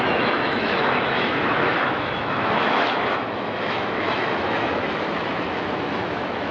Sound effects > Other mechanisms, engines, machines
Boeing 737-223(F), UsaJet Airlines flyby, 150Mts close, last 2.77 miles for land procedure. Recorded with SONY IC Recorder. Mod. ICD-UX560F